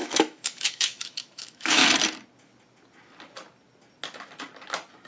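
Plastic pens and markers clicking and clattering against each other and a small storage box as they are handled and pushed in. A quick run of clicks is followed by one louder rattling clatter about two seconds in, then a few light clicks near the end.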